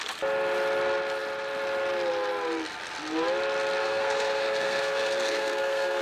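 Two long train-whistle blasts, each a chord of several tones sounding together: the first sags in pitch as it ends, and the second swoops up into pitch and holds steady.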